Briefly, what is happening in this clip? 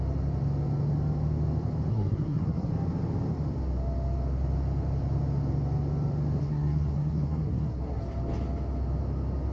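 Volvo B7LA articulated city bus running under way, a loud diesel rumble with a faint whine that rises and drops back several times.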